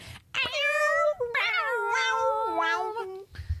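A woman's voice vocally imitating a wailing electric-guitar riff: long sung notes that bend and then step down in pitch over about three seconds.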